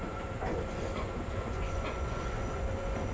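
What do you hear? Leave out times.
Cab interior of a former Tokyu 7000-series stainless electric train rolling slowly into a terminal platform: a steady running rumble with wheels clicking over rail joints and points.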